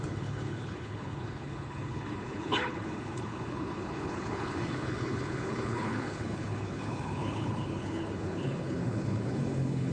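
Street traffic with engines running steadily, and a short, sharp vehicle horn honk about two and a half seconds in. A fainter horn sounds later.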